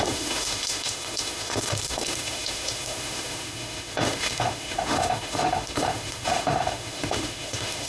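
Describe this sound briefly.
Flour dumplings frying in shallow oil in a frying pan: a steady sizzle with scattered pops and crackles.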